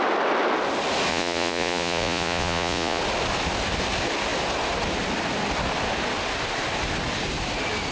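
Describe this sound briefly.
Jet engine of the Boeing X-32B STOVL demonstrator running at hover power, a loud continuous rush of jet exhaust during a vertical descent and landing.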